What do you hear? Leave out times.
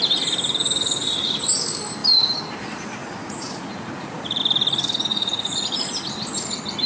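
Several songbirds singing: a busy mix of chirps, buzzy trills and short whistles, one call after another, over a faint background hiss.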